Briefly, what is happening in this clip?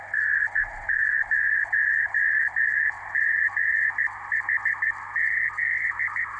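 The 10 GHz (3 cm) amateur beacon ON0GHZ, received by rain scatter on an RTL-SDR in USB mode, keying its callsign in Morse code.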